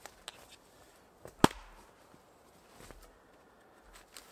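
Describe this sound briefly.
A wooden baton striking an upright log section.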